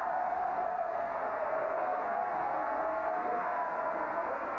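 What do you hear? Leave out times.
Large arena crowd cheering and shouting continuously, with many voices holding drawn-out calls that waver in pitch.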